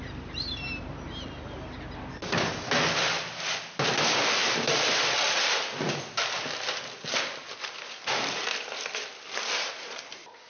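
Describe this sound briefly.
A low steady rumble with a few short gull calls.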